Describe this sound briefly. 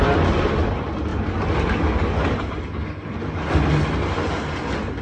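Hornby model locomotive's electric motor humming on the track in two long steady stretches. Between them come sharp plastic clicks and knocks of locomotives being lifted and set on the rails.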